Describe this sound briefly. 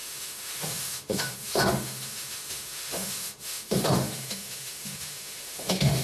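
Fried rice being stir-fried in a steel wok over a gas burner: steady sizzling, with the metal ladle repeatedly scraping and clanging against the wok.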